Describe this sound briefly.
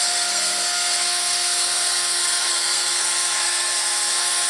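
The Proxxon spindle of a homemade gantry CNC router running steadily at high speed as its bit mills a curved groove into a wooden panel. It gives a steady high whine over hiss, and its tones shift in places as the cutter moves along the outline.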